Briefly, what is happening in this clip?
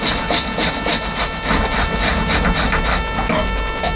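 A carrot being scraped up and down a flat handheld metal grater in quick, even strokes.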